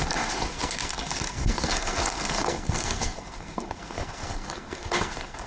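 Packaging crinkling and rustling as packets of fishing crimps are handled, with a sharp knock about one and a half seconds in and a click near the end.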